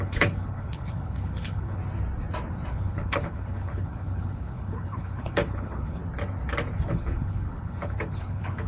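Hens pecking and shuffling in the coop: irregular light taps and clicks, a few every couple of seconds, over a steady low hum.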